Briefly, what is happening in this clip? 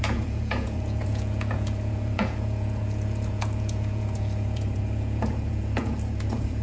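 Wooden spatula stirring and scraping a thick chicken mixture in an enamelled pan on the heat, with irregular scrapes and taps and a light sizzle over a steady low hum.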